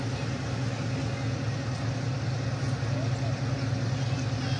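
ZCU-20 diesel-electric locomotive's engine running with a steady low drone.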